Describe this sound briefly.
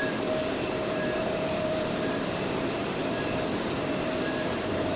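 Modern articulated tram running past close by on street track: a steady whine over the rumble of its wheels on the rails.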